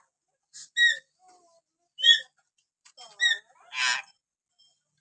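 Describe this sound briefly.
Hill myna (Bornean 'beo Kalimantan') calling in a varied series.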